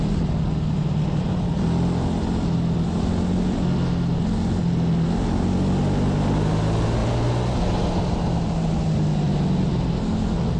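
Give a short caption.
SA250 racing kart's engine running hard on track, its note rising and falling over and over as the driver accelerates and lifts through the corners.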